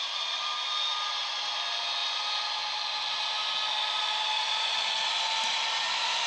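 Model locomotive's DCC sound decoder playing a Class 66 diesel engine sound through the Class 67's small twin iPhone-type speakers, giving a steady, tinny engine drone with hiss and no deep bass. It grows slightly louder as the locomotive draws near.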